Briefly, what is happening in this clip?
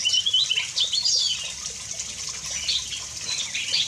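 Bulbuls chirping and calling in an aviary.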